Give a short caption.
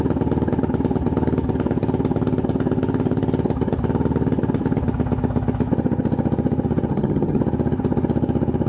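A mini bike's 212cc single-cylinder four-stroke engine running steadily at idle, just after a cold start with the choke on. This is its first run with the carburetor moved onto a new intake adapter.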